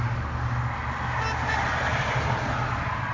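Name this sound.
car horn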